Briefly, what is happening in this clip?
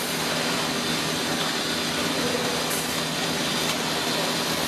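CNC router spindle cutting a wooden panel: a steady high machining hiss over a constant machine hum.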